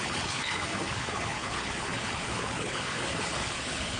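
Wind blowing across the microphone: a steady, uneven rush of low noise.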